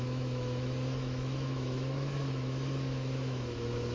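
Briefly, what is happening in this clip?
Truck engine running while driving.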